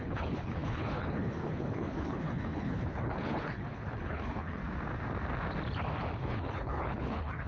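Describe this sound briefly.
Honda CBR motorcycle running at road speed, its engine note buried under heavy wind noise on the microphone.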